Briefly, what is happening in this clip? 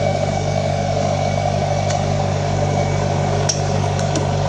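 Diesel pickup's engine running at a raised idle.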